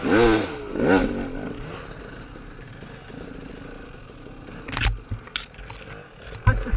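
Off-road dirt bike engine revved hard twice in quick succession, the pitch climbing and dropping each time, then running at lower throttle. A few heavy thumps and clatter come about four and a half and six and a half seconds in.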